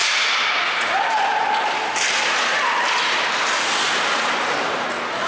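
Ice hockey play: skate blades scraping the ice and sticks clacking against the puck and each other, with several sharp clacks, one near the start and one about one and a half seconds in. Drawn-out shouts from spectators or players rise over it a few times.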